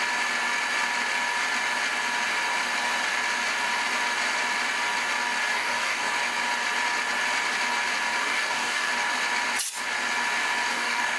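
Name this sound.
milling machine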